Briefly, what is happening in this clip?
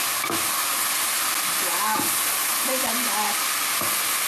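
Chopped tomatoes and onions sizzling in a stainless steel frying pan while a spatula stirs them: a steady hiss broken by scattered sharp clicks of the spatula against the pan.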